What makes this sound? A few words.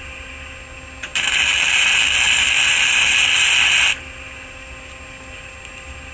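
welder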